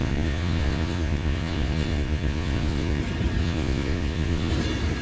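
Freight train of covered grain hopper cars rolling past at close range: a loud, steady rumble of steel wheels on rail.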